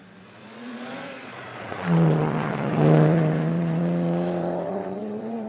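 Rally car engine at high revs as the car approaches and passes close by on a snowy stage, loudest two to three seconds in with a brief hiss, then pulling away with its note rising slowly.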